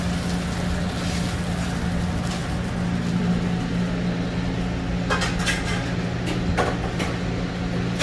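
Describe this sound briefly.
Busy fast-food kitchen: burger patties sizzling on a flat-top griddle over a steady low hum of kitchen equipment.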